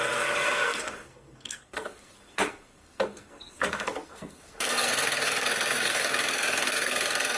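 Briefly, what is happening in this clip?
Benchtop milling machine cutting a low-carbon steel block held in the vise: a steady, loud run of spindle and cutting noise.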